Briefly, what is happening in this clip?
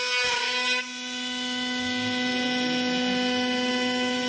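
CNC router spindle running at a steady high whine while its cutter grooves an MDF sheet, with the rasp of the bit through the board.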